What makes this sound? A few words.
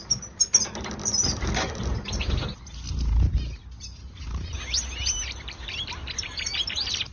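goldfinch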